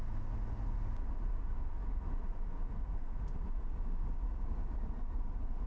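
A car being driven: a steady low rumble of engine and road noise. A low steady hum drops out just over half a second in.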